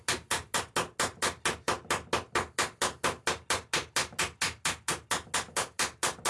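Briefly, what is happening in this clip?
Ball-peen hammer peening copper rivets on a wooden dory's planking.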